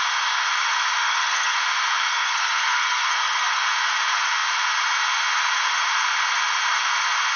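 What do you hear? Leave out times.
Steady loud hiss like white noise, with no pitch, strokes or rhythm.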